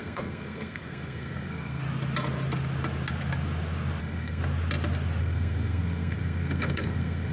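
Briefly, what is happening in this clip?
A screwdriver prying and bending the tabs inside a stamped steel toy plane's fuselage: scattered sharp metallic clicks and taps of the tool tip on thin sheet steel.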